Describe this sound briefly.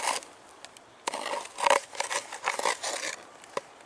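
Crunching of freshly fallen snow underfoot in a few irregular bursts, with scattered small clicks.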